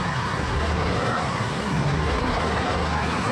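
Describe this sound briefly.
Mitsubishi L200 pickup's engine revving under load as it claws up a steep mud slope, its tyres churning through the mud.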